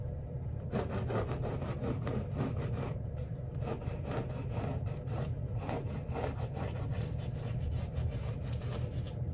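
Pencil scratching across a stretched canvas in quick repeated strokes as an outline is sketched, starting about half a second in and stopping shortly before the end.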